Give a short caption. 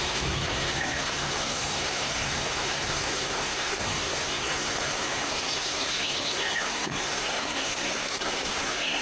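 Steady hiss of rain and water dripping through wet forest foliage.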